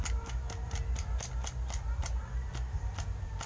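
Quick sharp clicking, about four or five clicks a second and then sparser near the end, as a small red-lidded plastic container holding rolled paper slips is shaken for a draw. A steady low hum runs underneath.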